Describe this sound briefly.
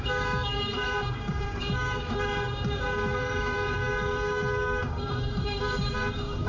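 Several car horns sounding together almost without pause, held for long stretches with short breaks, over engine and road noise: the celebratory honking of a slow-moving wedding convoy.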